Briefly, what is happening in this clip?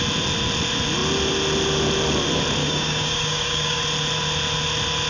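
Mini RC helicopter's motor and rotor whining steadily, heard up close from a camera mounted on the helicopter, with a brief change in pitch a few times.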